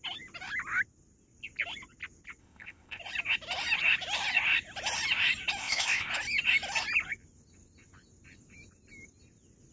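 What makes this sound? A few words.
quail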